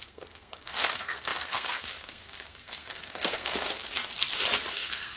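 Clear plastic packaging around a strip of diamond-painting drill pouches crinkling irregularly as hands turn it over and pull at it.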